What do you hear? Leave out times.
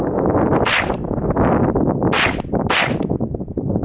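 Ruger PC Carbine in 9mm, a semi-automatic carbine, fired shot by shot.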